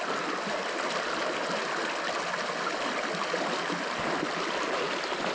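A small river running over shallow riffles: a steady rush of water, with a couple of faint ticks near the end.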